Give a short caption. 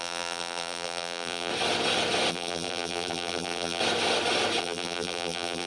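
Schaublin 102VM lathe running under power while a carbide insert tool turns a metal workpiece: a steady machine hum with the hiss of the cut.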